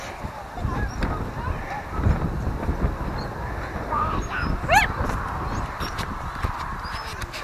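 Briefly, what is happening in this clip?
Wind buffeting the microphone as a playground nest swing moves back and forth, with a few short high squeals now and then.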